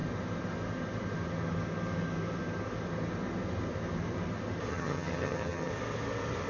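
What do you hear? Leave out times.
Steady mechanical hum and hiss of a small submersible's machinery.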